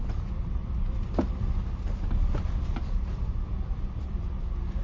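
Steady low rumble of an airliner cabin, with a few scattered light clicks and knocks.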